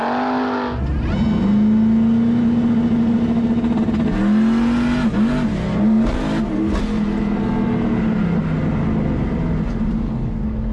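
Turbocharged drag car's engine at full throttle on a pass, heard from inside the cabin, holding a steady high pitch. About halfway through the revs dip and come back a few times as the driver pedals the throttle through a power wheelie, with a few sharp knocks just after.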